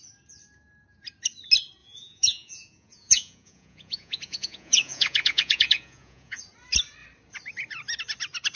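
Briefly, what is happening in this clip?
A caged kecial kombo (cucak kombo) songbird singing in repeated bursts of fast, rolling trills mixed with sharp chirps, with short pauses between phrases.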